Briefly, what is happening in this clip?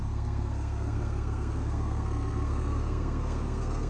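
Deutz-Fahr Agromaxx 4055E 55 hp tractor's diesel engine running steadily while it pulls a rigid cultivator working the soil.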